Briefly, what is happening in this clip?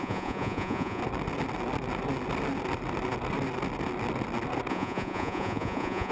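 Unlimited hydroplane's turbine engine running at racing speed, heard from inside the cockpit together with wind and water rushing past the hull, a loud, steady noise that does not let up.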